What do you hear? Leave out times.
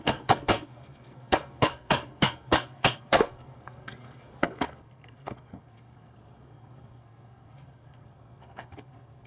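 Sharp taps and clicks of small hand tools, a soldering iron and tweezers, against an LED circuit board as a dead LED is worked loose: a few scattered taps.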